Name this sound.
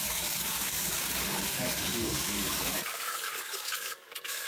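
cardboard box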